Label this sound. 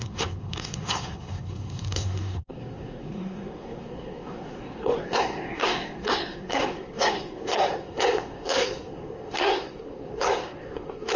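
slime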